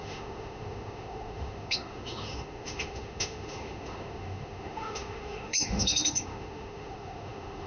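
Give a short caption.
Caged lovebirds giving short, shrill chirps.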